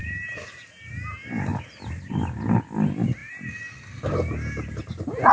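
Dromedary camels mating: a run of low, rhythmic grunts, about two or three a second, then a sudden loud bellow just before the end.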